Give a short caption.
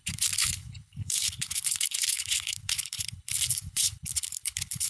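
Acrylic beads clicking and rattling against each other and the clear plastic compartment tray as fingers pick through and sort them. It is an irregular run of sharp clicks, with stretches of low rubbing as the beads are pushed around.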